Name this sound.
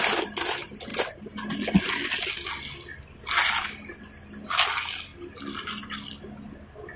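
plastic bag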